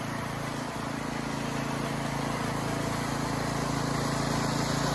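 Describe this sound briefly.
Jacobsen Greensmower 22 walk-behind reel mower running steadily while mowing grass.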